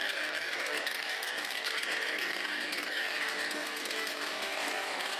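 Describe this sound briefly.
Engine of a vintage three-cylinder Ski-Doo Blizzard snowmobile running steadily.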